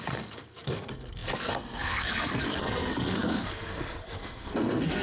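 Radio-controlled monster truck driving over a dirt track and ramps: several sharp knocks in the first two seconds as it hits ramps and lands, then a steady rush of motor and tyres on dirt that rises and falls with the throttle.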